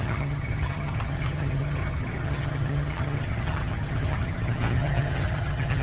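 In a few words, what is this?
pickup truck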